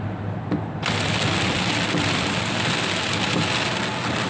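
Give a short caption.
Heavy rain hitting a car's roof and windshield, heard from inside the cabin, over a low steady hum.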